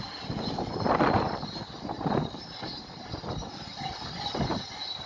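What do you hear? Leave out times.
Tracked heavy construction machinery, an excavator and a bulldozer, at work: engine noise with a steady high metallic squeal and many sharp clanks. The loudness swells and falls several times.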